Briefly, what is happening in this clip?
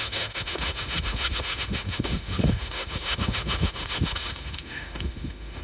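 Hand saw cutting through a log for firewood in two long spells of quick back-and-forth strokes, with a few sharp knocks between them.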